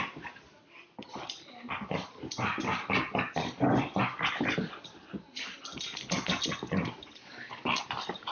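A bearded collie and a Chesapeake Bay retriever play-fighting, with growling in short irregular bursts.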